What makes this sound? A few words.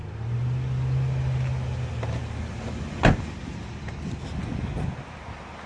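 vehicle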